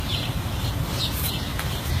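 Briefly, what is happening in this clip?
Small birds chirping in short, repeated high notes over a steady low outdoor rumble.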